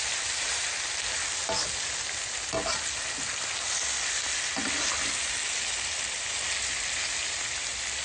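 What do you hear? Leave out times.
Potato and cauliflower pieces sizzling as they are stir-fried in a pan, with a steady hiss.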